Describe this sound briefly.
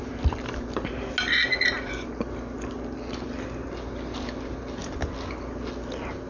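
Close-up mouth sounds of a person chewing food, cheesy grits and fried catfish, with sharp clicks of a metal spoon and fork against a ceramic plate a few times. A steady low hum runs underneath.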